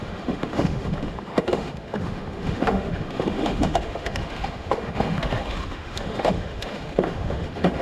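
Mountain bike rolling along a leaf-covered forest trail: tyres running over fallen leaves, with frequent short clicks and knocks from the bike over the rough ground and a steady low rumble.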